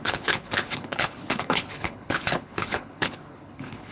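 Tarot cards being handled and shuffled: a quick, irregular run of crisp card snaps and slaps that stops about three seconds in.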